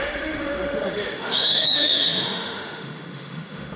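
A referee's whistle blows once, a single shrill blast of under a second about one and a half seconds in, over the voices of people in the gym.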